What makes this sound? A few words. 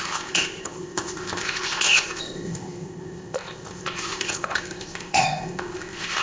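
spoon and bowl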